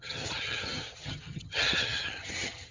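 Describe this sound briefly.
Footsteps crunching through dry leaf litter on a rocky woodland trail, in about three uneven stretches.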